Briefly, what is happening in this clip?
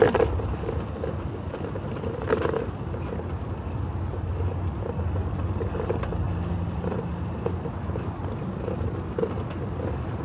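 Riding a bicycle along a paved path: a steady low rumble of tyres and wind on the microphone, broken a few times by short sharp rattles or knocks.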